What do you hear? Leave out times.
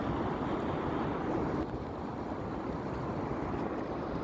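Steady rushing of a river flowing over rocks, with wind buffeting the microphone in a low, uneven rumble.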